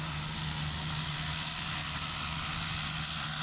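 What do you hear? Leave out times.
Twin-turboprop airplane's engines running as it taxis on a dirt airstrip.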